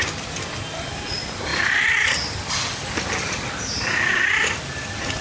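Domestic cat meowing twice, short calls about two and a half seconds apart, the first the louder.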